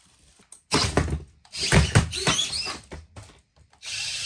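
Servo-driven 3D-printed humanoid robot moving through its fall and get-up sequence: servos whirring and plastic limbs clattering and knocking against a wooden floor, with several loud knocks between about one and three seconds in. A short steady hiss follows near the end.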